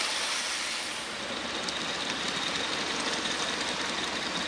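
45 mm gauge live-steam model train running past on its track: a steady hiss with light clicking from the wheels.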